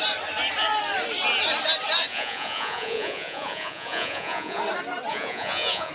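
Dense crowd chatter: many voices talking and calling out over one another at once.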